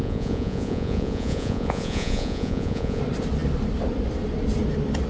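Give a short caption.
Needle and embroidery thread being drawn through cotton cloth during lazy daisy stitching: faint soft rubbing swishes and a few light ticks, over a steady low hum.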